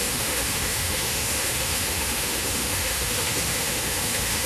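Steady rushing of a flowing forest stream.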